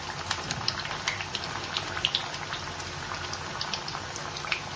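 Mathri (wheat-flour dough discs) deep-frying in hot oil over a low flame. The sizzle is faint and steady, with many small irregular pops and crackles from the bubbling oil.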